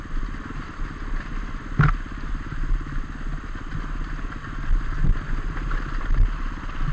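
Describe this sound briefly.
Dirt bike engine running under load on rough trail, its loudness rising and falling with the throttle, with a few sharp knocks from the bike over the ground.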